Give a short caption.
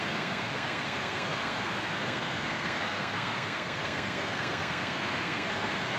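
Waterfall: white water rushing steadily down wide, stepped rock ledges and over a shallow rocky bed.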